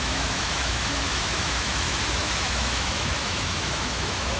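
Fountain jets spraying and splashing onto a glass dome and into the basin, a steady rush of water over a low rumble.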